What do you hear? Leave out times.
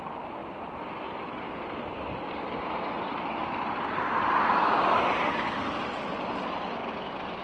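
Victorian Railways R class 4-6-4 steam locomotive hauling a passenger train, its sound building as it approaches.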